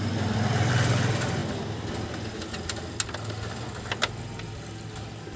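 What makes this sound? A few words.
vehicle engine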